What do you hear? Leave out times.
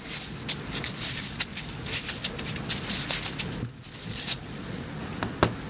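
Small irregular clicks and light scraping as a USB stick's circuit board is cleaned with a tool and a cotton swab, over a steady low background noise.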